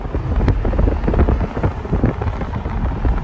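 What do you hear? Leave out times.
Wind buffeting the microphone from a moving car, with a strong low rumble of wind and road noise and many sharp crackles.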